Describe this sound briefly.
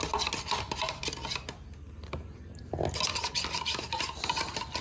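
Utensils clinking and scraping against dishes in quick, irregular light knocks.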